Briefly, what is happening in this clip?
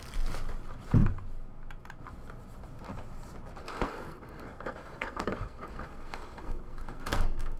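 Cellophane shrink wrap crinkling and a cardboard trading-card box being handled and opened: scattered crinkles, taps and rustles.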